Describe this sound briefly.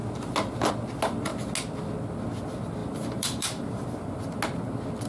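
Battery pack being fitted back into the underside of a Dell N7110 laptop.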